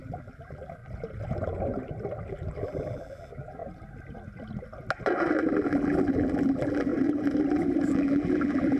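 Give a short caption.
Underwater wet stick welding.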